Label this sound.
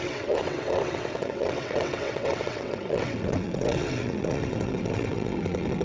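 chainsaw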